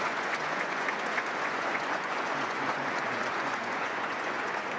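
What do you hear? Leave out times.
A large congregation applauding in a cathedral nave.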